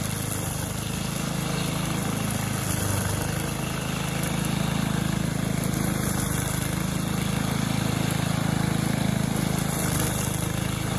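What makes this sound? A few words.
string trimmer engine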